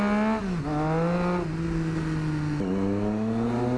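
Triumph Street Triple's three-cylinder engine pulling through the gears. The revs climb, drop at an upshift just under a second in, hold, drop again near the middle and then climb steadily toward the end.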